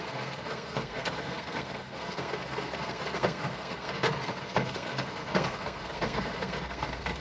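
Low, steady background hiss with scattered faint ticks.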